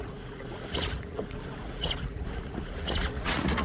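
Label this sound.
water slapping hull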